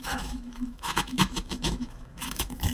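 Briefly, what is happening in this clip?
Freeze-dried strawberries being crushed in a small mortar and pestle: a run of irregular crunching, scraping strokes.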